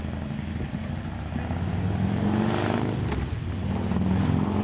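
Motor vehicle engine on the street accelerating, its pitch rising and the sound growing louder about two seconds in and again near the end.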